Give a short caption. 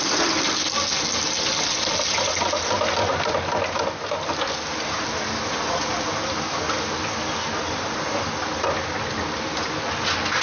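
Falafel balls deep-frying in an electric deep fryer.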